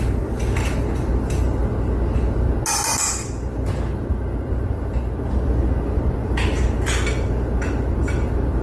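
Knife tip clicking and scraping against a small plate while seeds are scraped from a vanilla bean, with one louder clatter about two and a half seconds in. A steady low hum runs underneath, as from a stand mixer.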